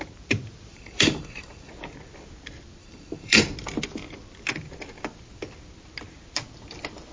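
Plastic retaining clips of a washing machine display PCB housing clicking as a flat-blade screwdriver levers them back and the circuit board is prised free. Two sharp snaps stand out among lighter ticks, the loudest about three and a half seconds in.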